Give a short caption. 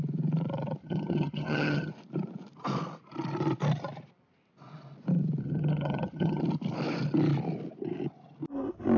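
A run of different animal calls.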